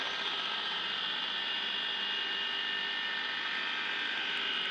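Peanut butter machine (a vertical colloid mill driven by an electric motor) running while it grinds peanuts into paste. It gives a loud, steady high-pitched whine over an even grinding noise.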